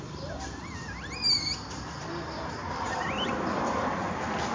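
Baby langur giving two high-pitched, wavering squeals: a longer one about a second in and a short rising one around three seconds in, over a steady background hiss.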